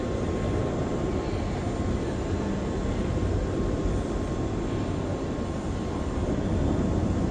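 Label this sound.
jet airliner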